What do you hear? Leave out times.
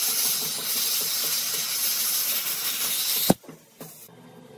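Oxy-fuel cutting torch hissing steadily as it burns through the steel motorcycle frame, getting louder as it goes, with a few sharp clicks and cracks along the way.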